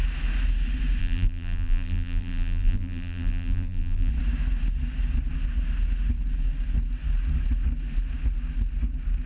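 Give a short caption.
Steady rush of airflow over an Evektor EV-97 Eurostar microlight gliding with its engine stopped after an engine failure, so no engine is heard.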